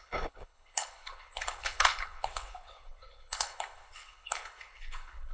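Computer keyboard keys and mouse buttons clicking, in three quick runs of taps.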